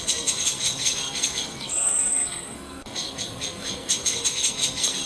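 A bird singing outdoors: a fast run of short, high repeated notes lasting under two seconds, a thin high falling whistle, then a second run of the same notes.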